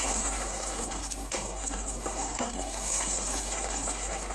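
Water poured from a drinking glass into a pot of vegetable and bulgur stew, a steady splashing pour. Two sharp clicks stand out about a second apart in the middle.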